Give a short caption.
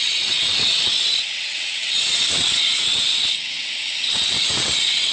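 Handheld angle grinder with a cutoff disc running with a steady high whine while it cuts square steel tubing. The disc bites into the metal in repeated short spells, heard as rougher grinding that comes and goes over the whine.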